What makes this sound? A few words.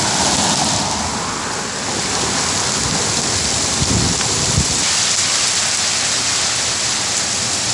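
rain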